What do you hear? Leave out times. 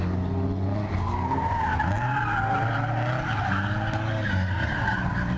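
Nissan 240SX drifting: the engine revs up and falls back again and again as the car slides.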